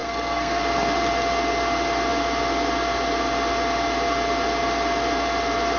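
Steady mechanical hum with a constant whine running through it, swelling slightly about half a second in and then holding level.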